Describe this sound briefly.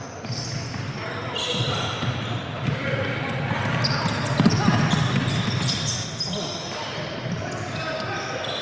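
Gymnasium crowd chatter: several people's voices overlapping, carrying in a large hall, with a basketball bouncing on the hardwood court as the free-throw shooter dribbles.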